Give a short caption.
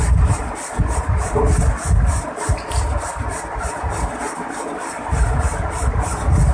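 Hands patting and pressing soft dough flat on an oiled plastic sheet: irregular rubbing and dull pats, with a couple of short pauses.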